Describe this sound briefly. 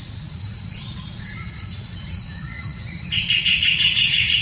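Wild birds calling over a steady high insect buzz.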